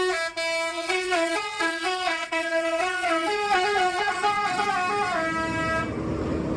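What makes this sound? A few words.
bus horn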